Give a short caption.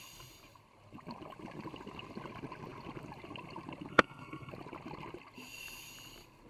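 Scuba diver breathing through a regulator underwater.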